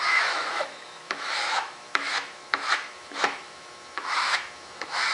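A resin spreader rubbed back and forth over resin-wet fiberglass cloth, working a second coat of resin into the weave to fill the pinholes. About seven short rubbing strokes, a few with a sharp click.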